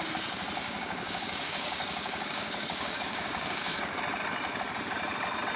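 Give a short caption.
Homemade circular sawmill running: its engine keeps up a steady, rhythmic chug while the large circular blade rips lengthwise through a mango log.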